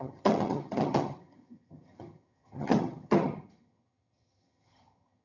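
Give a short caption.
Plastic food containers and vegetables being set onto refrigerator shelves and into the clear plastic crisper drawer: a series of clunks and rattles.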